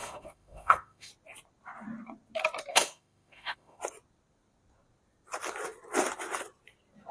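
Plastic packaging and paper wrapping being handled and pulled open: short, scattered crinkling and tearing rustles, a quiet second or so past the middle, then a longer rustle.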